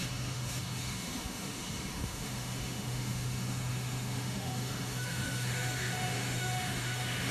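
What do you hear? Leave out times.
Arc welding on a bolt truss in a welding jig: a steady hiss and crackle from the arc over a low electrical hum.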